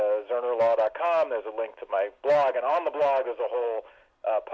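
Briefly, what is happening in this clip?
Speech only: a person talking on without a break, with a thin, narrow sound like a telephone or radio line.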